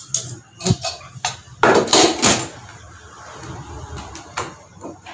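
Stainless steel kitchen utensils (tumbler, bowls and a small lidded tin) clinking and knocking as they are handled and set down by a gas stove, with a louder, longer metal clatter about two seconds in.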